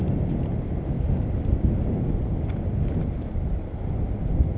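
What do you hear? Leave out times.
Wind buffeting the microphone of a bike-mounted camera while riding, a low rumble that swells and fades.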